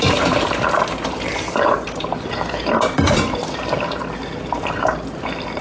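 Water dripping and trickling from freshly boiled nopales draining in a plastic colander over a stainless steel sink, with a few short knocks and splashes, the loudest about three seconds in.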